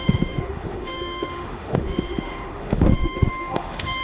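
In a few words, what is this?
car warning chime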